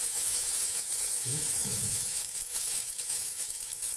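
Blue marlin steaks and sautéed onion, tomato and garlic sizzling steadily in hot oil in a cooking pot. A brief low murmur of voice comes about one and a half seconds in.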